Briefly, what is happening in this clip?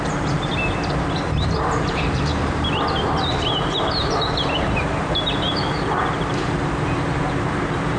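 Small birds chirping busily over the steady low drone of a diesel locomotive's engine as it moves slowly at low power.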